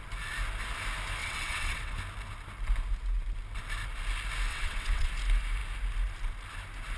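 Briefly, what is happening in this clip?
Mountain bike riding down a dirt and gravel trail.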